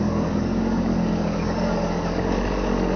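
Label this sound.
tractor engine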